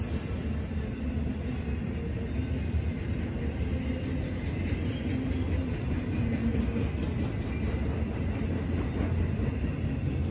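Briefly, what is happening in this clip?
Double-stack intermodal train's container well cars rolling past close by.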